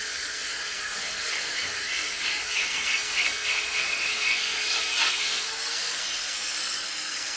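Handheld power grinder running steadily against the steel of a Mazda MX5 Mk3's rear arch and sill, its whine rising slightly about five and a half seconds in: grinding back rusted metal during sill and arch rust repairs.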